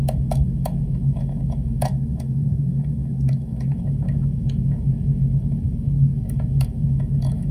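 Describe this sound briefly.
Hook pick and tension wrench working the pins of an oval pin-tumbler lock cylinder fitted with serrated drivers.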